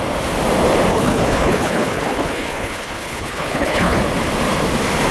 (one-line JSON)
{"title": "大鳥村, Dawu Township - sound of the waves", "date": "2014-09-05 16:51:00", "description": "Sound of the waves, In the beach, The weather is very hot\nZoom H2n MS +XY", "latitude": "22.41", "longitude": "120.92", "timezone": "Asia/Taipei"}